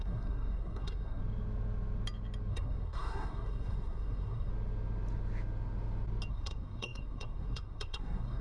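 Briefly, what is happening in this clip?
Steady low hum of an idling truck engine heard inside the cab, with scattered light clinks and taps of a glass sauce jar, spoon and plate.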